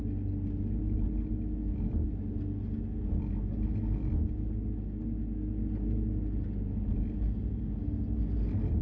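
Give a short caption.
Diesel engine and hydraulics of a Hyundai 140 wheeled excavator running steadily under working load, a constant low rumble with a steady hum, while the bucket digs and scrapes grass and soil. A few faint knocks break through now and then.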